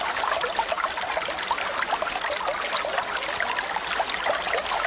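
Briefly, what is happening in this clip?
Shallow stream water trickling steadily over pebbles.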